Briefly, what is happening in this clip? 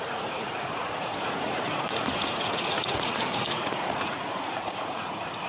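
Model freight train behind a Bachmann Robinson O4 steam locomotive rolling around a model railway layout: a steady rattle of wheels on track.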